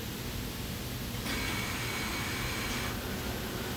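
Cardboard packaging being handled, with a faint rustle of the box from about one and a half seconds in to about three seconds, over a steady low rumble.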